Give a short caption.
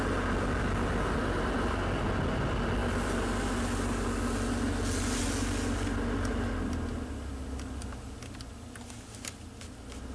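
BMW F07/F10/F11 heater blower fan running at high speed: a loud rush of air over a strong low drone, the noise and vibration of a faulty blower motor at higher fan speeds.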